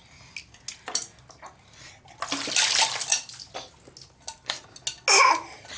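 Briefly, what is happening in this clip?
Water splashing and pouring during a small child's bath, with scattered knocks and clatters of bath things.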